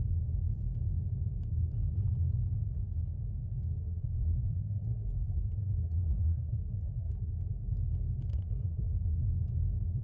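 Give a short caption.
Steady low rumble of a car driving along a narrow paved road, heard from inside the cabin: engine and tyre noise.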